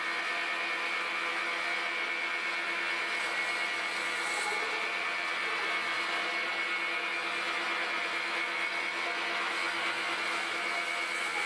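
Weiss WMP280V-F metal lathe running steadily at about 580 rpm during a 45-degree chamfer cut fed by hand from the compound slide. It makes an even machine hum with a steady high whine.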